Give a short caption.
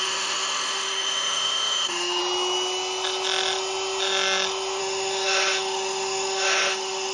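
Handheld rotary tool with a sanding drum grinding a small steel knife blade: a steady high motor whine that sags in pitch when the metal is pressed against the drum.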